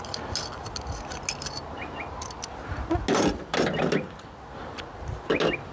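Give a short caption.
Light metallic clicks and clinks of a hook being worked free from a caught bream.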